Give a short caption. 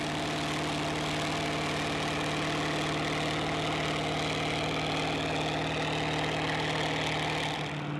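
International 1468 tractor's 9-litre naturally aspirated IH DV550 V8 diesel running steadily under load, pulling a six-bottom moldboard plow.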